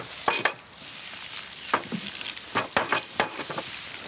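Water from watering cans hissing and sizzling on a red-hot iron wheel tyre as it is quenched, the cooling shrinking the tyre tight onto the wooden wheel. A steady hiss runs throughout, with about ten sharp knocks scattered through it at irregular intervals.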